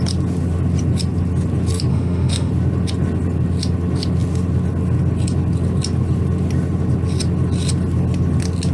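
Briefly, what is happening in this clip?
Carving knife making paring cuts in basswood: a quick series of short, crisp slicing strokes over a steady low hum.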